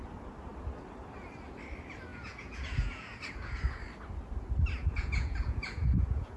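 Birds calling: several falling calls, then a quick run of sharp notes about five seconds in. A few low thumps come in underneath, the loudest near the end.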